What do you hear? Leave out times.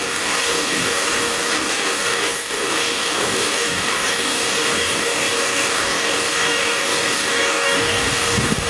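Karcher electric pressure washer running, a steady motor and pump hum under the loud hiss of a water jet. The jet comes from a homemade 2.5 mm bolt nozzle screwed into the hose in place of the broken gun, and it is spraying onto a dirt bike.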